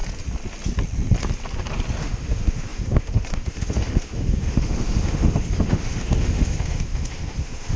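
Wind buffeting the action camera's microphone over the rumble of a Canyon Spectral AL 7.0 EX mountain bike's tyres on a bumpy dirt trail at speed, with frequent quick rattles and knocks of the bike over the rough ground.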